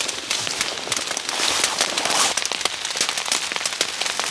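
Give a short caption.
Rain falling steadily: a continuous hiss with many sharp, irregular drop ticks.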